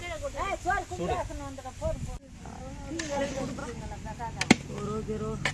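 People talking, with a short break near the middle, and a single sharp clank about four and a half seconds in, typical of a metal spatula striking the rim of a large aluminium cooking pot.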